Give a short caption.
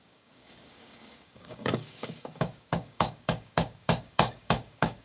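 Mallet tapping a Honda Rebel 250 cylinder block down over its pistons and ring clamps, to start the cylinders over the piston rings.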